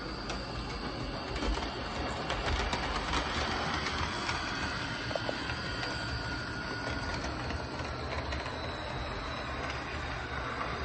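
HO scale Athearn Genesis SD80MAC model diesel locomotive running along the layout track: a faint steady whir of its motor and gearing, with a few light clicks from the wheels on the rails.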